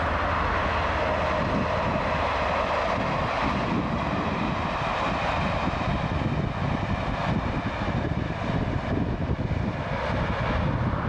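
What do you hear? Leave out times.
Class 67 diesel locomotive, with its two-stroke V12 engine, hauling a train of passenger coaches past: a steady engine drone early on.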